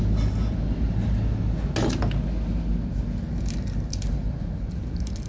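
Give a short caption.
Metal parts of a LiFePO4 cell being handled during teardown, clinking and knocking against each other and the table.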